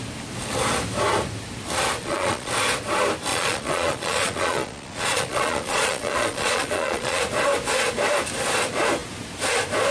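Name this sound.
handsaw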